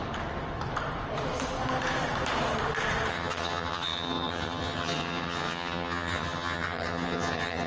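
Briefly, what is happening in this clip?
Table tennis balls clicking irregularly off paddles and tables during rallies at several tables at once.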